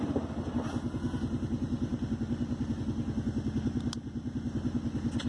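ATV engine running at low speed with an even, rapid pulse. Its pitch drops shortly after the start as it eases off, then holds steady.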